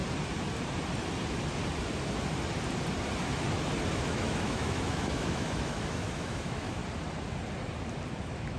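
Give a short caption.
Stormy ocean surf breaking around rocks: a steady, deep rush of churning white water.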